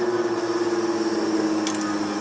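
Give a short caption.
Embraer 145's rear-mounted Rolls-Royce AE3007 turbofan heard from inside the cabin at low taxi power, a steady whine and rush that slowly falls in pitch as the engine spools down.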